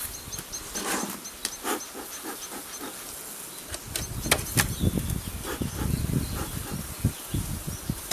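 Honeybees buzzing at an open hive, with a few sharp knocks and a bee smoker puffing as the hive's cover board is lifted off about halfway through. A low rumble runs through the second half.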